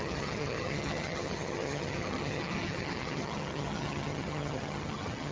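Steady rushing noise with irregular low rumbling underneath.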